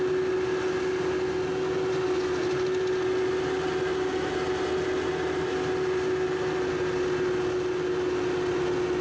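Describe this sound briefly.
ASV RC100 compact track loader's diesel engine running at steady high revs, driving an Erskine ES2410XL snowblower attachment through a snowbank, with a steady whine over the engine.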